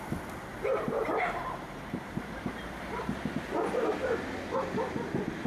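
A dog barking in short separate barks, a few times, over a steady patter of faint low pops.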